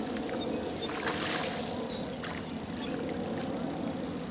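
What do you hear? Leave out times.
A hooked carp being reeled in on a rod and reel.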